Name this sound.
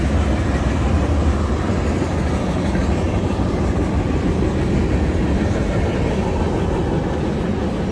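freight train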